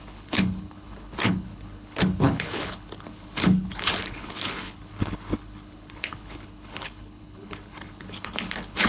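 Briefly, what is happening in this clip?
Hands stretching, folding and pressing a large mass of glossy slime, making irregular sticky pops and clicks with a couple of quieter pauses.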